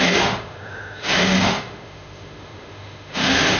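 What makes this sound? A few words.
sewing machine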